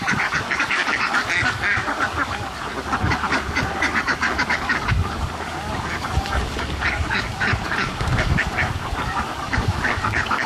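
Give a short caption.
A large flock of domestic ducks quacking in a dense, continuous chorus of overlapping calls.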